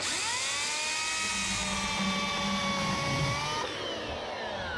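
Kobalt corded electric chainsaw switched on, its motor whining up to speed and running steadily as the chain cuts into a log. It is released about four seconds in and the whine falls away as the motor spins down.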